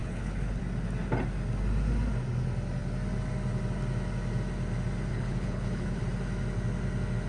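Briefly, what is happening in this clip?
Heavy diesel engine running steadily.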